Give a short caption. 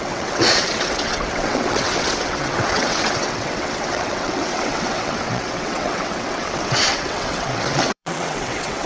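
Steady rush of a shallow river running over riffles and around a wading angler's legs, with a few brief louder splashes.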